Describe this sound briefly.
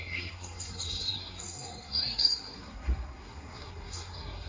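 Small garden songbirds chirping and calling, many short overlapping notes and trills, over a steady low rumble.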